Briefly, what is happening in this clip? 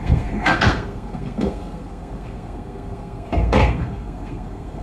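Kitchen handling noises: a few scattered knocks and clunks of things being moved and set down.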